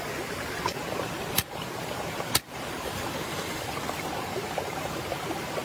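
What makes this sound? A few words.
stream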